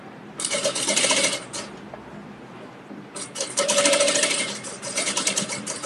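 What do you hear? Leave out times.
Industrial lockstitch sewing machine stitching a seam in short stop-start runs.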